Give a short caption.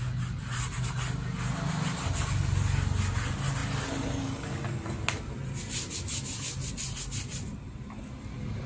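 A glue brush scrubbing rapidly back and forth over a sole sheet, spreading shoemaker's glue, in three spells of quick strokes.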